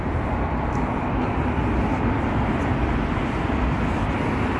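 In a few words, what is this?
traffic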